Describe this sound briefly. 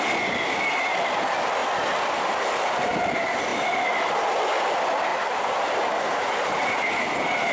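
Express train's coaches passing close at speed, a steady loud rumble and clatter of wheels on the rails.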